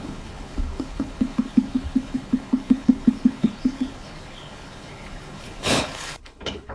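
Fingertips tapping the foot of an upturned unfired clay moon jar: a quick, even run of knocks, about six a second, each with a low ring from the pot's body. Near the end there is a brief rushing noise and a few sharp knocks.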